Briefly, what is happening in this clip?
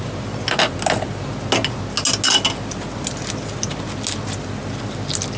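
Handling of slime and its hard plastic lollipop-shaped container: about a dozen scattered sharp clicks and taps with softer crackle between them, as the container is opened and bead-filled slime is squeezed in the hands.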